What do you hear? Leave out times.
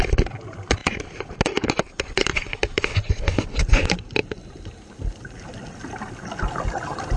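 Muffled underwater noise picked up by a camera in a waterproof housing.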